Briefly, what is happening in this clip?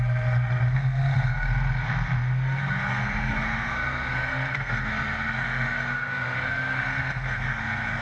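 Yamaha XJR1300 inline-four motorcycle engine in a Legend Car racing car under load on track, heard from inside the cockpit. The revs repeatedly drop and climb again as the car brakes and accelerates.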